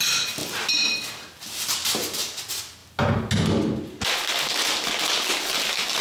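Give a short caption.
Clatter and knocks of renovation work.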